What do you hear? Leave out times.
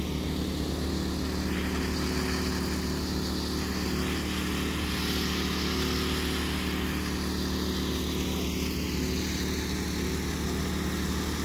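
Several walk-behind power trowels (concrete 'helicopters') running together, their small engines giving a steady drone as the rotating blades float a fresh concrete slab.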